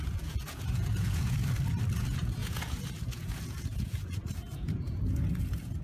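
Aluminium foil crinkling and rustling as it is squeezed by hand around a ball of soil, over a low rumble that is loudest about one and a half seconds in.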